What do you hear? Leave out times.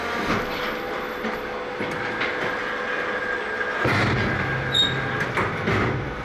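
Automatic fly ash brick plant running: a steady machine hum under continual metallic clanks and rattles as steel pallets of pressed bricks move through the hydraulic press and automatic pallet stacker.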